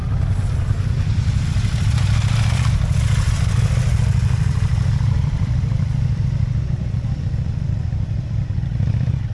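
Motorcycle engines running with a steady low rumble, and one motorcycle getting louder and fading away again about two and a half seconds in.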